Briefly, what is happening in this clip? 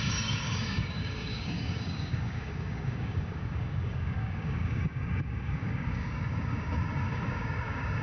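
Diesel locomotive of the SM42 class running as it approaches with a train of wagons: a steady low engine rumble with a whine above it that shifts slightly in pitch.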